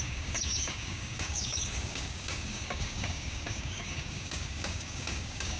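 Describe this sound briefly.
Freight train of tank cars rolling past: a low steady rumble with scattered clicks and knocks.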